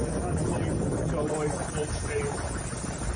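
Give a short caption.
Workshop machinery running with a steady, loud hum, with faint voices beneath it.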